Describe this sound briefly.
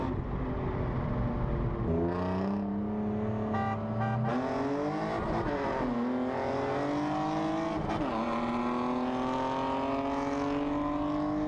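BMW E36 M3 straight-six with an aftermarket intake and X-pipe, heard from inside the cabin, pulling hard through the gears.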